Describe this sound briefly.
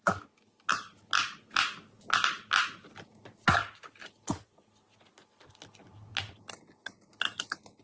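Silicone pop-it fidget toys and small plastic fidget spinners being handled, stacked and set down on a table: irregular clicks, taps and soft knocks in quick runs.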